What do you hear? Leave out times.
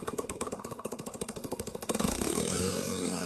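Lifan single-cylinder four-stroke engine running on a bench with a rapid, even firing beat.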